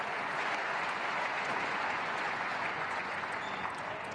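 Crowd applauding a won point in a table tennis match, a dense, even clapping that eases off slightly toward the end.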